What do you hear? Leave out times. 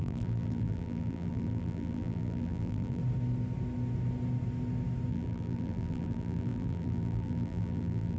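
Cabin noise inside a McDonnell Douglas MD-80 airliner climbing after takeoff: the steady drone of its rear-mounted Pratt & Whitney JT8D turbofans and airflow, with a low hum and a thin steady whine.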